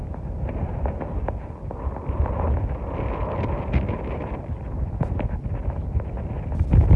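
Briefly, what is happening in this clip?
Wind buffeting the microphone in uneven gusts.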